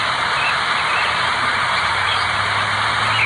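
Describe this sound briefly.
Outdoor park ambience.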